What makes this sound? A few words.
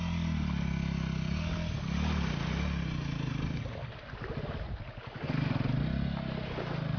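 motorcycle engine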